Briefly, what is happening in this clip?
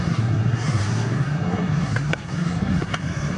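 Steady low hum of a firing steam boiler's burner running.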